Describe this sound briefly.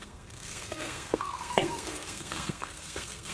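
Hands in plastic gloves mixing and squeezing shredded cabbage through wet chili kimchi paste: a steady squishing and rustling.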